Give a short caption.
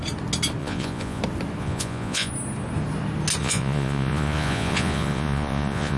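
Blacksmith's hammer striking a glowing steel bar on the anvil.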